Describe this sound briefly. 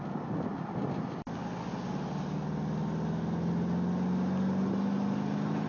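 Volkswagen Thing's air-cooled flat-four engine running as the open car drives, with wind rushing past.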